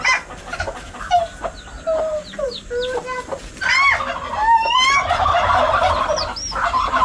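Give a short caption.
Chickens clucking.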